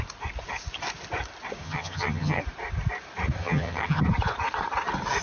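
Bull mastiff panting quickly and steadily, about four or five breaths a second, with occasional low thumps.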